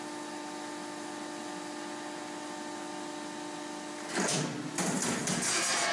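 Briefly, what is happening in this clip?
A hydraulic guillotine sheet-metal shear's motor runs with a steady hum.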